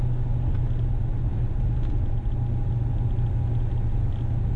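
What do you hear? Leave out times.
Western Star truck's diesel engine and road noise heard from inside the cab while driving: a loud, steady low drone.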